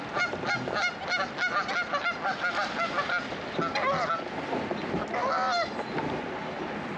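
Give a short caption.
Several Canada geese honking, many calls in quick succession.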